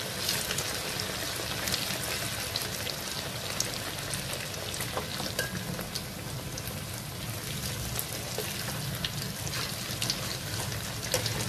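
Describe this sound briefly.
Vegetable fritters (bakwan) frying in hot oil in an aluminium wok.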